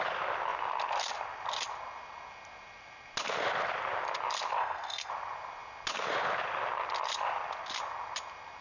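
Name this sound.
shotgun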